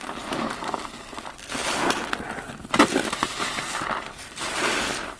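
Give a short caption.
Soapy foam bath sponges squeezed over and over by gloved hands in a sink of thick lather, each squeeze a wet squelch with crackling foam and water squirting out.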